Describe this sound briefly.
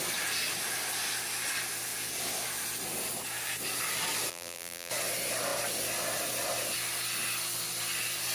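Pressure washer jet hissing and spattering against a dirty VW Vanagon waterboxer engine case and flywheel, the splash changing as the jet moves over the metal, with the washer's steady hum underneath.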